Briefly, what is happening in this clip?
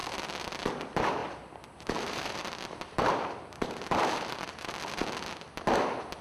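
Astra Deadly Scorpions 50-shot fireworks cake firing continuously.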